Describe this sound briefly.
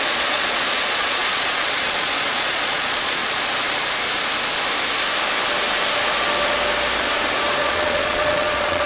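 Snowmaking machines (snow cannons) blasting snow over a ski slope: a loud, steady hiss of air and spray with a faint steady whine underneath.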